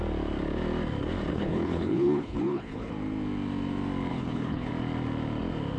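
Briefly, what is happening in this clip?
2018 Yamaha YZ450F's single-cylinder four-stroke engine running steadily.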